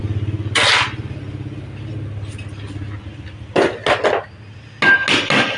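Hard objects knocking and clinking on ceramic floor tiles: one short scrape about half a second in, then two quick groups of three sharp strikes, the last group with a brief ringing clink. A low steady hum under the first half fades out about halfway.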